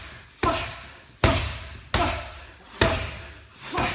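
Boxing gloves striking focus mitts in a steady series of sharp slaps, about one every 0.7 seconds, as the boxer punches up from sit-ups on the mat. Each slap echoes briefly.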